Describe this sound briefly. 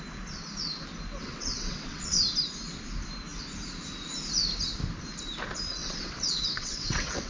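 Small birds calling over and over in the forest, short high chirps that sweep downward.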